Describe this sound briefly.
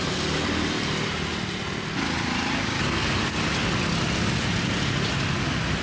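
Street traffic: a steady mix of vehicle engines running by the roadside.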